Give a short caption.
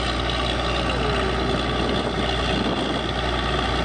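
Truck-mounted borewell drilling rig running: a loud, steady engine and machinery drone with a constant hum.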